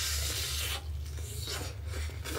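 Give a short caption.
Biting into the crispy battered coating of a fried chicken drumstick.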